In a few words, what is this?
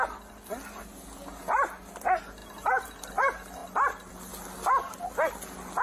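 dog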